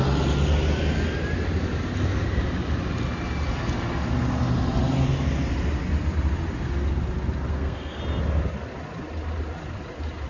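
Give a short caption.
Farm tractors driving past one after another, their diesel engines running with a heavy low drone that slides in pitch as each one passes.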